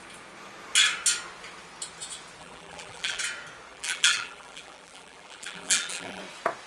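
Sharp metallic clicks and clinks, about a dozen in irregular pairs and clusters. They come from a spoke key turning the nipples on a DT Swiss wheel's spokes while the tension is trued in the stand.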